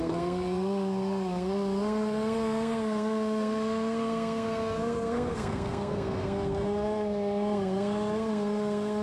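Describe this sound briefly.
Midget race car engine at racing speed, heard close from the car itself.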